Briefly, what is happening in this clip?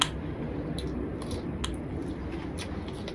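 Eating rice and chicken curry by hand: fingers squishing rice on a plate and mouthfuls being chewed, with many small wet clicks and smacks over a steady low rumble.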